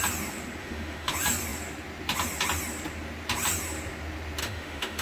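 MerCruiser power trim pump being switched through its solenoids off a jumped battery: four short bursts about a second apart, then a quick run of clicks near the end. The solenoids are faulty: down does not work and up sticks.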